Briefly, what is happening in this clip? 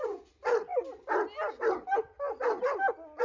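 Irish wolfhounds howling and barking in excitement at the prospect of a walk.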